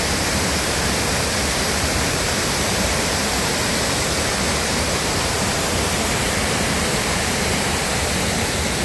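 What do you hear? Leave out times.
Wide curtain waterfall pouring over a rock ledge into a pool: a steady, even rush of falling water.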